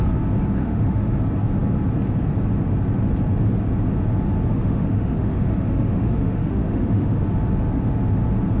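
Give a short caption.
Steady cabin noise of an Airbus A330-200 airliner on its landing approach, heard from a seat by the wing: its Rolls-Royce Trent 700 turbofan engines running and the rush of air over the fuselage, with a faint steady whine above the low noise.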